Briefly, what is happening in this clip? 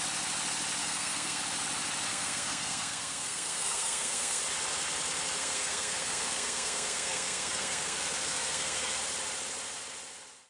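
Band sawmill running, its blade sawing through a large log: a loud, steady machine drone with a hiss of cutting that shifts in tone a few times.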